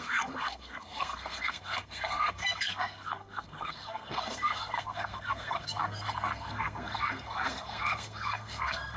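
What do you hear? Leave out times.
A backyard poultry flock with Muscovy ducks among it calling steadily: a dense chatter of many short, overlapping calls.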